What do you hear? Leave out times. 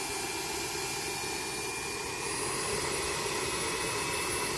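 KJ66 model jet turbine running steadily on a test bench: a loud rushing noise with thin high whines over it.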